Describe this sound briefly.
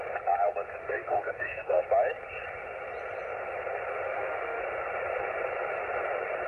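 Yaesu FT-897 transceiver's receiver audio while its dial is tuned across the 40-metre amateur band in lower sideband: steady band hiss, with sideband voice signals sliding in pitch as the dial passes them.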